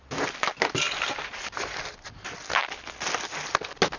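Ice cubes being poured from a bag into a cooler packed with cans. They make a dense, continuous clatter that starts a moment in.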